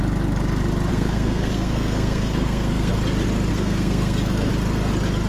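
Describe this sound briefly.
John Deere tractor's engine running steadily under load while towing a pop-up camper trailer across grass.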